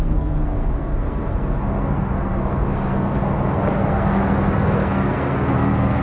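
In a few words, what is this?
bus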